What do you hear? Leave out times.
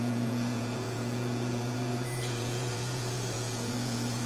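Taig CNC mill running a cut in foam: the spindle motor hums steadily while the stepper-driven table moves the block back and forth.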